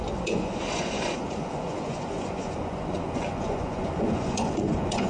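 Steady low rumble and hiss, with a few sharp clicks just under four and a half seconds in from a ratchet strap being tightened on a truck's load.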